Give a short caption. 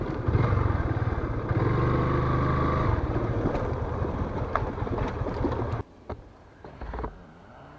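Yamaha FZS V2 motorcycle's single-cylinder engine running at low speed as the bike rolls along a dirt path, its pitch rising and falling a little with the throttle.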